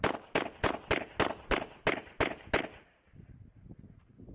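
Handgun fired in a quick string of nine shots, about three a second, each a sharp report, stopping just under three seconds in.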